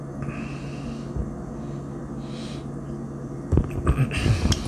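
A faint steady low hum, then near the end a cluster of clicks and knocks as wooden chopsticks pick sardines out of a metal tin and press them onto a cracker.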